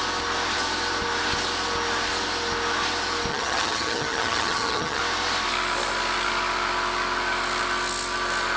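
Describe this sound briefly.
Tornador air cleaning gun blasting compressed air into a fabric car floor mat, a loud steady hiss with a fast flutter.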